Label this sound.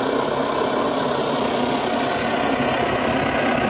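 pressure stove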